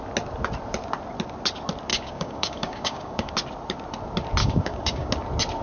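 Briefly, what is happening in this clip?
Soccer ball being juggled on the feet.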